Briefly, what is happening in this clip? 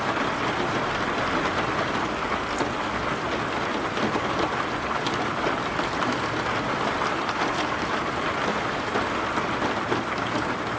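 Steady, faint rainfall: an even patter of raindrops with no thunder.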